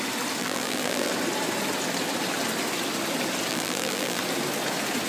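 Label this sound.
fountain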